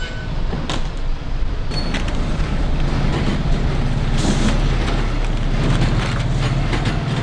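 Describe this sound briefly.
Steady traffic and street noise with a low engine hum.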